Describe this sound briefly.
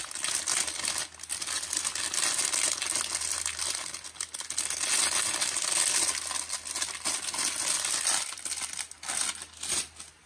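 Clear plastic packaging crinkling and rustling as it is handled, with many small crackles.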